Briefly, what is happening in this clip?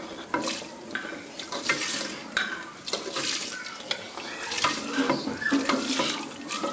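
Wooden spoon stirring semolina pearls in hot milk in a large aluminium pot: a steady swish of liquid with many irregular scrapes and knocks of the spoon against the pot.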